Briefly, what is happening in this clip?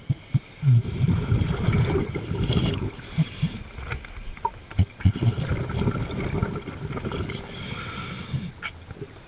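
Underwater diver's breathing through a regulator.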